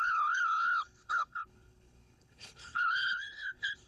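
A man wailing in a high, wavering, crying voice for about a second, then two short sobs, then a second, slightly rising wail near the end.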